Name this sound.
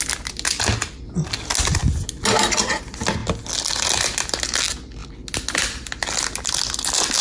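card pack wrapper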